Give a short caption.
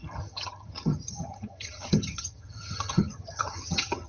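Close-up eating sounds of two people eating rice and chicken curry with their fingers: wet squelching as rice is mixed with gravy on paper plates, with chewing and mouth sounds, made of many short irregular clicks and smacks.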